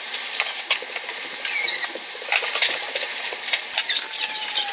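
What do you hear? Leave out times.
Vinyl click-lock planks being handled and fitted by hand on a subfloor: scattered sharp clicks and taps.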